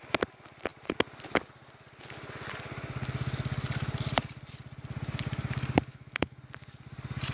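Loquat tree leaves and twigs crackling, snapping and rustling as a gloved hand pulls at a fruit cluster to pick it. Sharp clicks come in irregular bunches. Underneath, a low pulsing hum swells and fades three times.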